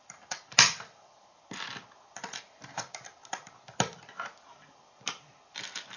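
Plastic K'nex rods and connectors clicking as they are handled and snapped together on a wooden table: a few irregular, separate clicks, the sharpest about half a second in.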